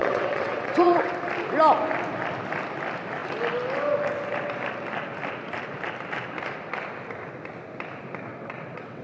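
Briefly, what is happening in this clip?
Spectators clapping and cheering after a rally-ending point in a table tennis match.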